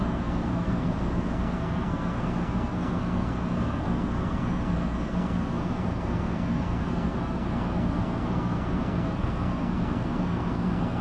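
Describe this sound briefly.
Inside a Red Line subway car crawling along at slow speed under restricted running for switching problems: a steady rumble from the car under way, with a constant hum.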